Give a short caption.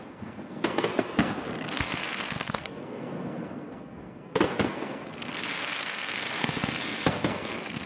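Fireworks display: aerial shells bursting with many sharp bangs, with long stretches of crackling between them.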